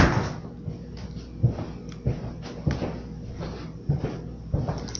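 Metal spoon tapping and scraping against a plastic container while water is spooned off the top of oobleck: scattered light clicks and knocks, after a short loud rush of noise near the start.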